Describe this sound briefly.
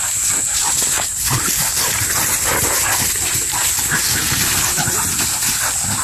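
A pack of young Korean hunting-dog (dansung dog) puppies play-fighting: short dog noises and the repeated scuffle of paws through dry leaves, irregular and continuous.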